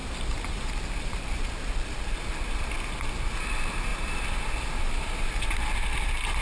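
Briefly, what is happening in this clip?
Specialized FSR mountain bike riding a dirt singletrack, heard from a helmet-mounted camera: a steady low rumble of wind and tyre noise, with scattered clicks and rattles from the bike.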